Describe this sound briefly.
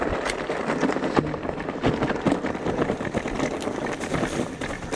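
Electric mountain bike ridden over a rough trail: constant crunch of tyres on stones and rattling of the bike, with a low steady hum from the motor now and then.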